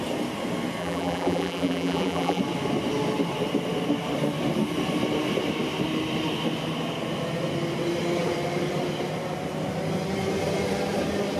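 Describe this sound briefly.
Class 345 Aventra electric multiple unit, first with a steady hum at the platform.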